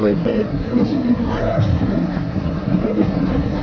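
Indistinct voices talking, some with rising, sliding pitch, over the low steady running of an open tour boat's engine.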